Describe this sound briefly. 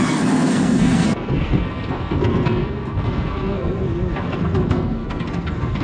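Intamin stand-up roller coaster train running on its steel track, a steady rumble of wheels with a few rising-and-falling high tones.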